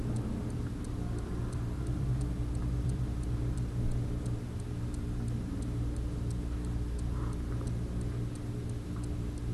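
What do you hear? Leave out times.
Background room tone.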